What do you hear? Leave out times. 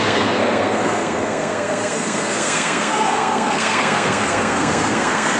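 Loud, steady noise of an ice hockey game in an indoor rink.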